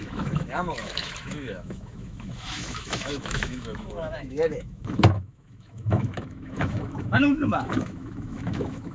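Men's voices talking on an open fishing boat at sea over a steady low rumble, with one sharp loud thump about halfway through.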